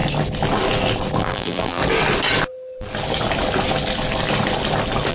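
Tomato pickle simmering and bubbling in a metal kadhai while a metal ladle stirs it, knocking against the pan twice in the first half. The sound cuts out for a moment about two and a half seconds in, then the steady bubbling goes on.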